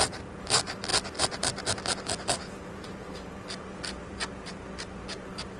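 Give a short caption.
A felting needle stabbing loose wool into a foam pad.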